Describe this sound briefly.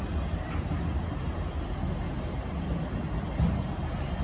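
Norfolk Southern freight cars rolling past close by: a steady low rumble of steel wheels on the rails.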